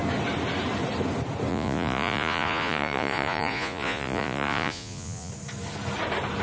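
Loud, steady running noise of a C-17 Globemaster III, heard from inside its cargo hold. It drops abruptly about five seconds in, leaving a lower hum with a steady tone.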